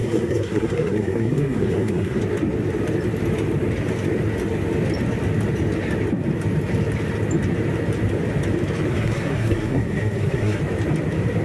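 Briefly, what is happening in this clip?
Cab noise of a VL10 electric locomotive running at speed: a steady rumble of the wheels on the rails with a hum underneath.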